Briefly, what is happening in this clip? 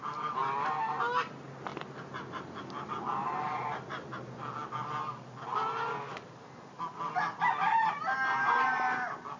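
Small rooster giving a run of repeated honking squawks, the agitated calls of a rooster attacking a person's foot.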